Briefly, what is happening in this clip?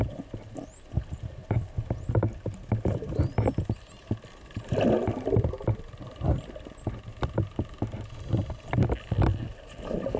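Underwater sound of spinner dolphins whistling: many faint, short, high upward-sliding whistles throughout, over a low rumble of water moving against the camera with frequent knocks.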